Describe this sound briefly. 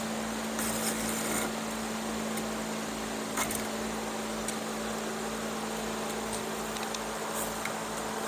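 A strand of chair cane rustling and scratching in short pulls as it is drawn diagonally through a hand-woven cane seat. A steady hum runs underneath.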